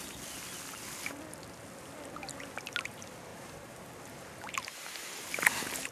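Water dripping and lapping around a landing net and hands as a brown trout is released into a shallow stream, over the steady hiss of flowing water. A louder cluster of splashes comes near the end as the fish kicks free of the hand.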